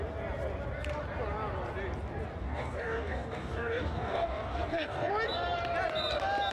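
Players and onlookers shouting and calling out during a flag football play inside an air-supported sports dome. The voices grow louder and busier in the second half, with a few sharp clicks among them.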